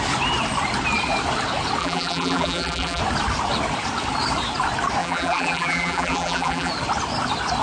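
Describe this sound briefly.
Shallow stream trickling over pebbles and stones, a faint steady flow, with short high chirps scattered through it.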